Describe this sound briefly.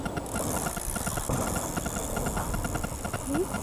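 Mountain bike riding a dirt pump track past the camera.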